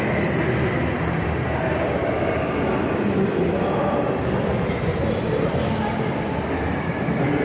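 Steady, indistinct background noise of a shopping-mall shop interior, a constant rumble and hiss with no clear single source. The sound cuts out completely for a moment at the very start.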